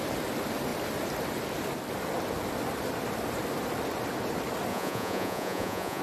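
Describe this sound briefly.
Running water rushing steadily and evenly, with no breaks or single splashes.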